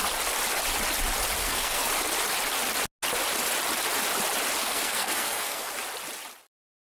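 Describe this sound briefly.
Steady rushing of water flowing down a concrete stream channel.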